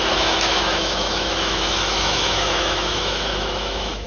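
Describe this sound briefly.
Traxxas TRX-4 RC crawler's Hobbywing Fusion Pro brushless motor and drivetrain whining as it is throttled in bursts, the pitch stepping up and down.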